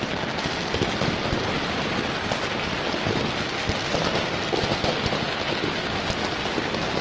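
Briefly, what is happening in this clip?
Dense, continuous crackling of countless firecrackers and fireworks going off across the city, merging into a steady hiss of rapid pops.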